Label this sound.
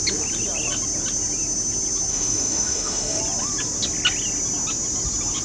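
insects and birds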